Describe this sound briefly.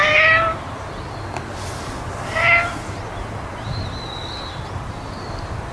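Black cat meowing.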